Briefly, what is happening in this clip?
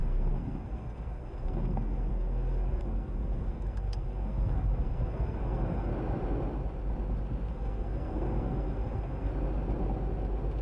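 Heavy rain and tyres on a waterlogged road heard from inside a moving car, over a steady low engine and road hum.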